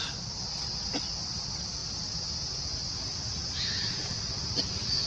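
Young macaque squealing: a short loud cry at the start and a brief rising squeak about three and a half seconds in, over a steady high insect buzz.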